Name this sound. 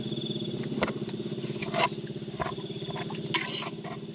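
engine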